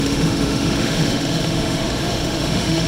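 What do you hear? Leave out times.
Steady hum and water noise of an aquarium wall's filtration, pumps running and water circulating through the fish tanks, with a few faint steady tones in the hum.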